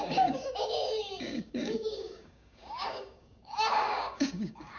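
Toddler laughing hard in repeated bursts, with a short lull in the middle before the laughter picks up again.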